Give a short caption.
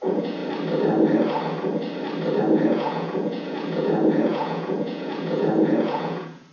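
A low-quality phone recording played back over loudspeakers.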